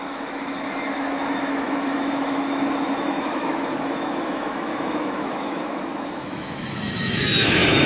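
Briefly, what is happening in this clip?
Cessna Citation S550's twin Pratt & Whitney Canada JT15D turbofan engines running with a steady high whine as the jet rolls along the runway.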